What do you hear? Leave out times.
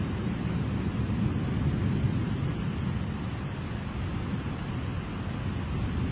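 Heavy tropical monsoon rain pouring down steadily, with rumbles of thunder.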